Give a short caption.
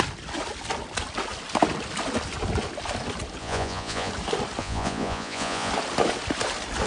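Gaited horse walking slowly on a trail, hooves clopping and scuffing in an irregular run of knocks.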